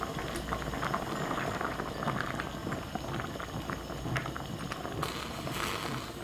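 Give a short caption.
Abalone and rice porridge bubbling hard at a boil in a pot, with a spatula stirring and scraping through it.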